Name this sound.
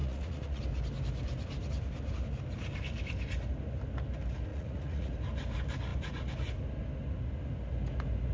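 hammer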